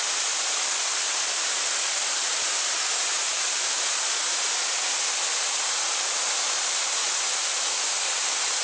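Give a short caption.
Waterfall cascading over a rock ledge into a pool: a loud, steady rushing hiss of falling water, bright and high in tone.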